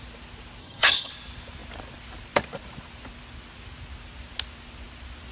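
A 6.5 Creedmoor AR-style rifle's Aero Precision bolt carrier slams forward once, sharply, about a second in, chambering a single round. Two lighter metallic clicks follow later.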